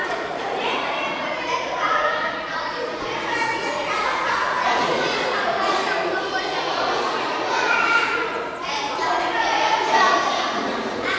Soundscapes > Indoors
3 - Crianças conversando nos corredores da escola - Kids talking on school corridors (brazilian portuguese)
Áudio gravado no Colégio Objetivo de Botafogo, na cidade do Rio de Janeiro (Rua Álvaro Ramos, n° 441) no dia 6 de outubro de 2022. Gravação originalmente feita para o documentário "Amaro: O Colégio da Memória", sobre o vizinho Colégio Santo Amaro, que fechou durante a pandemia. Vozerio de crianças conversando, indo para o recreio, jogando futebol, brincando, relativamente próximas do microfone, bastante eco. Vozes de adultos são ouvidas ocasionalmente. Foi utilizado o gravador Zoom H1N. Ao final do áudio, digo que as crianças estavam lanchando, no andar de baixo da escola. // Audio recorded at the Objetivo School in the Botafogo neighborhood, in Rio de Janeiro, on the october 6th, 2022. Recording originally made for the brazilian documentary feature film "Amaro: The School in Our Memory", which tells the story of the Santo Amaro School, also located in Botafogo, but closed during the pandemic.